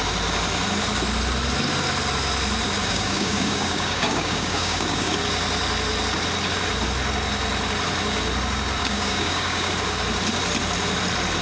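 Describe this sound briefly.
Large Caterpillar wheel loader's diesel engine running under load as it pushes a granite block, its pitch rising and falling.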